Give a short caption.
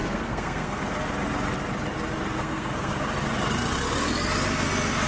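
MCW Metrobus double-decker bus engine running as the bus drives past at close range and pulls away.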